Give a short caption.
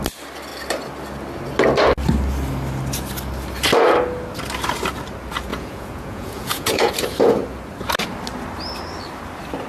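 A series of sharp knocks and clatters, hard objects struck or set down, in irregular clusters.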